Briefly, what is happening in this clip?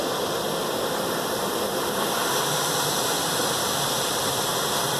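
Automatic car wash spraying water onto a car's windshield and body, a steady rain-like hiss heard from inside the cabin.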